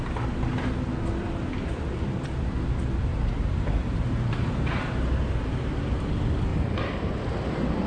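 City street ambience: a steady low rumble of passing traffic, with a couple of brief sharper sounds around the middle.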